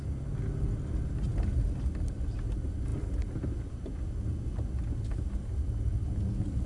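Inside the cabin of a Lorinser-tuned Mercedes-Benz S600 with a twin-turbo V12, driving on a snowy road: a steady low rumble of engine and tyres.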